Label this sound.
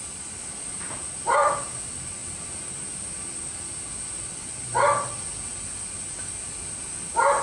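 dog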